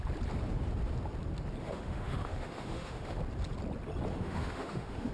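Paddle strokes splashing and water sloshing along a sit-on-top kayak's hull in choppy water, with steady wind rumble on the microphone.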